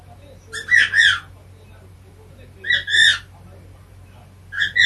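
A five-month-old cockatiel calling: three short two-note chirps about two seconds apart, over a faint steady hum.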